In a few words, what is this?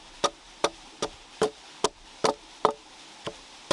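tool strikes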